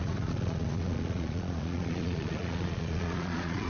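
Steady low rumble of distant engine noise, swelling briefly near the end.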